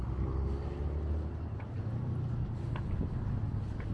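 Outdoor street ambience: a steady low rumble of road traffic, with a passing vehicle's engine note heard in the first couple of seconds.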